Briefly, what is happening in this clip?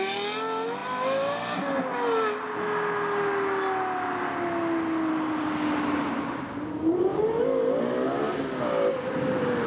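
Lexus LFA's 4.8-litre V10 at full throttle in several hard accelerations, its pitch climbing steeply through the revs and dropping back at each shift or lift-off. The first run echoes in a road tunnel.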